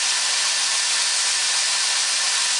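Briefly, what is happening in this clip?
Grain cart's unloading auger running, pouring soybeans into a semi's grain trailer: a loud, steady hiss of flowing beans with faint steady whining tones from the machinery.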